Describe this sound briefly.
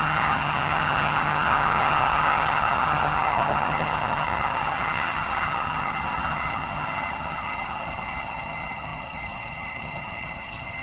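A night chorus of crickets and other insects: several steady high chirring tones, one of them pulsing in an even rhythm.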